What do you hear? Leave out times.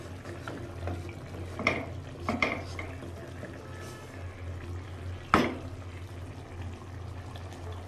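Masala gravy with chicken leg pieces simmering gently in a nonstick kadai over a low flame, over a steady low hum.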